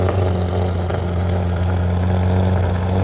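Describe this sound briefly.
International semi truck's diesel engine at full throttle, pulling a weight-transfer sled.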